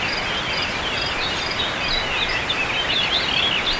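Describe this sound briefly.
Outdoor ambience of birds chirping and calling over steady background noise, with a high chirp repeating evenly throughout.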